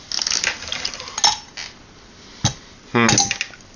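A table knife scraping and clinking against a Vegemite jar, with a few sharp clinks, the loudest about one and a half seconds in. A short vocal sound from the man comes near the end.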